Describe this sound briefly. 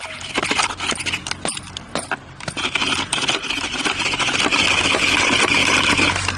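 Hand scraping of fresh coconut from its half-shell with a knife over a steel plate, with long stretches of scraping and many sharp clinks and taps of metal on the plate, alongside knocks from a block of jaggery being broken up with a hand tool.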